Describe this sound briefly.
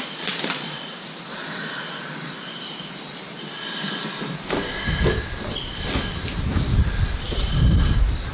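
Clicks and knocks of a car's fuel tank and its fuel pump module lines being handled on concrete.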